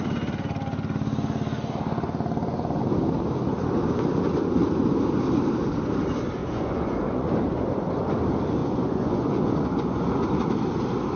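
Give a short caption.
Road noise of heavy container lorries passing on a highway.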